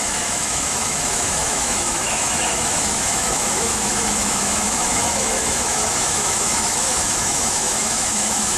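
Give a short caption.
Steam train arriving at a station: a steady, loud hiss of steam from the locomotive as the carriages draw in.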